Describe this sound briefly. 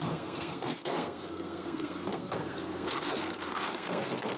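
Clear plastic bag of frozen bread crinkling and rustling in the hand as it is taken out of a vending machine's pickup compartment, with a string of sharp knocks and clatters, over a steady hum.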